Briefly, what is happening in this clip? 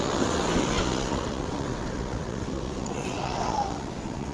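Ocean surf washing up the beach.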